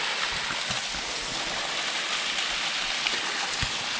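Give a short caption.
Small waterfall, thin streams of water falling and splashing onto rock, a steady rushing hiss.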